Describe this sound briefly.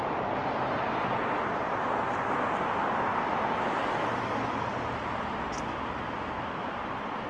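Road traffic.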